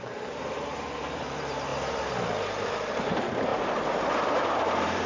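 Mahindra XUV-500 AWD with its diesel engine pulling up a loose dirt climb, tyres churning through the dust and dirt. It grows steadily louder as it comes close and passes, loudest near the end.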